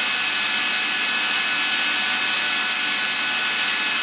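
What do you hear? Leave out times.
Atlas Copco ZR75FF oil-free rotary screw air compressor running.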